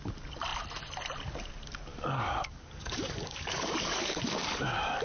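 Large Murray cod thrashing at the surface beside a kayak, water splashing in rushing spells. A person gasps or grunts twice with effort, about two and five seconds in.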